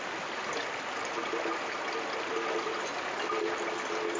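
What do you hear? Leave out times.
A shallow river running steadily over rocks, with water trickling and splashing as a cloth filter bag is soaked and drains.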